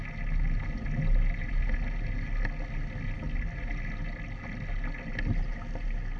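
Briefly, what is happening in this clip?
Water rushing and splashing along a Phantom sailing dinghy's hull as it sails fast through chop, with wind rumbling on the microphone.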